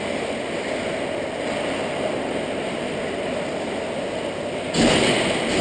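Steady, muffled rumble of an indoor ice rink. About four and a half seconds in, a louder scraping rush of ice-hockey skates cutting across the ice near the net swells and then rises again.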